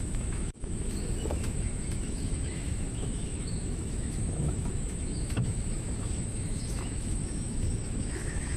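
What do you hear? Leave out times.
Insects droning steadily at one high pitch over a low background hiss.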